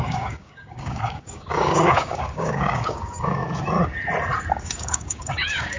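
Dogs growling while they tussle in play over a ball toy, with a short high whine near the end.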